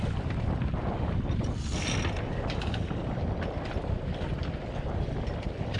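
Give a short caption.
Wind buffeting the microphone and water rushing along the hull of an Impulse 26 sailboat under way.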